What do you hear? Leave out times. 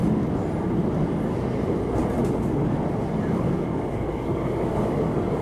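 Steady running noise inside an MTR IKK-train (SP1900) passenger car travelling underground: an even rumble of wheels on rail, with a faint steady whine over it.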